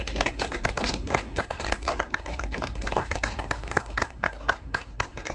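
A rapid, irregular run of sharp claps or taps, several a second, like hands clapping.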